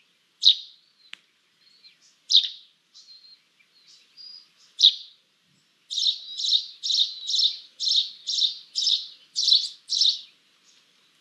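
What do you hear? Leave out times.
Bird chirping.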